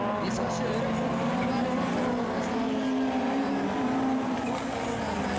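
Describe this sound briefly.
Super 2400 rallycross cars racing as a pack, their engines revving hard with the pitch climbing and dropping again and again through gear changes and corners.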